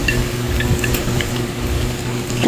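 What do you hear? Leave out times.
Person eating a mouthful of food by hand.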